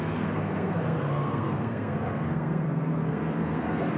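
Citroën 2CV race cars' air-cooled flat-twin engines running hard, a steady engine note whose pitch rises and falls as they race.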